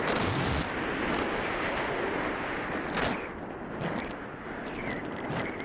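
Loud wind noise buffeting the onboard camera of a ParkZone Radian RC glider in flight, swelling and easing as the plane banks. A faint steady high whine joins about four and a half seconds in.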